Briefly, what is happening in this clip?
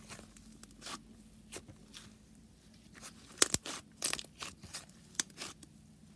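Thick butter slime made with clay being pressed flat, stretched and pulled apart by hand, giving scattered sharp pops and clicks with soft tearing.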